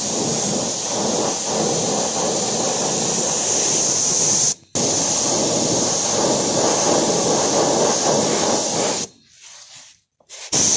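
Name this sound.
spray can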